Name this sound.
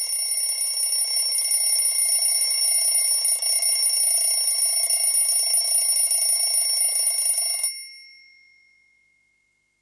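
alarm clock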